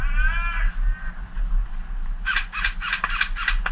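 Animal calls: one drawn-out, arching call about half a second in, then a quick run of harsh calls in the second half.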